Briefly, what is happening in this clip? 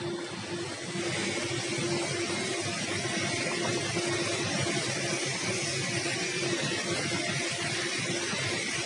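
JYT-B hot melt coating machine running, its rollers carrying a web of white roll material.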